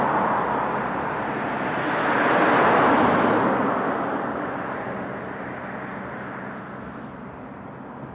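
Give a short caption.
Road traffic: cars passing close by one after another, each a swell of tyre and engine noise that rises and fades.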